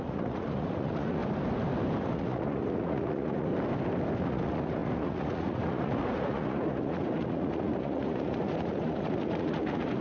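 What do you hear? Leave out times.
Steady rushing wind of skydiving freefall blasting over the camera's microphone.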